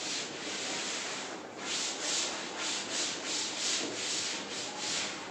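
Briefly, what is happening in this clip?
Chalkboard eraser rubbing back and forth across a chalkboard, wiping off chalk writing in quick, rhythmic strokes.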